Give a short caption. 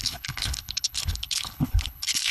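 Corrugated plastic split wire loom being worked over wires by hand: irregular crinkling, scraping and clicking of the ribbed plastic.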